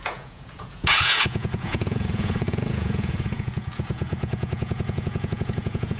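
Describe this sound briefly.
Yamaha Mio Soulty scooter's single-cylinder four-stroke engine running loud through a Chicken Pipe V5 aftermarket exhaust with its silencer insert removed, so the pipe is open. A few clinks first.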